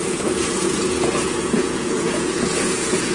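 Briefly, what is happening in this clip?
Scrambled eggs sizzling softly in a nonstick frying pan on an induction hob, with a spatula scraping through them and knocking against the pan a couple of times.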